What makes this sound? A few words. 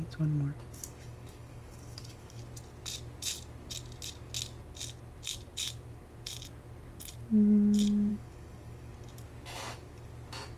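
gems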